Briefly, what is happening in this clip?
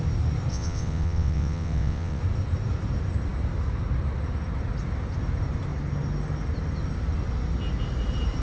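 Steady low background rumble with no clear source, with a few faint short high beeps or ticks on top.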